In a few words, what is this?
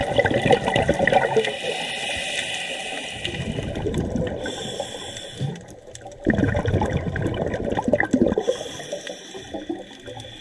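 air bubbles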